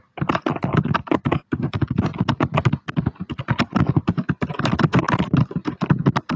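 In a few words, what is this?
keyboard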